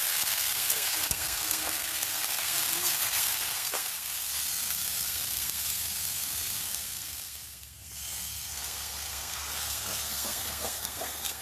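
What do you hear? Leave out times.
Chopped onions, green chillies and ginger-garlic paste sizzling in hot mustard oil in an iron kadai, stirred with a metal spatula.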